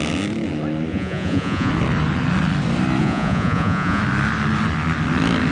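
Several motocross dirt bikes racing, their engines revving up and down in overlapping pitches as riders throttle over jumps and through corners.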